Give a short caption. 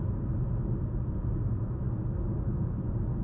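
Steady low rumble inside the cabin of a Chevrolet Malibu 1.35T cruising at about 100 km/h on a highway: road, tyre and engine noise.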